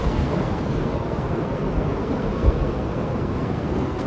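Steady rush of sea and wind at a rocky shoreline: small waves washing against the rocks, with wind buffeting the microphone in low rumbles.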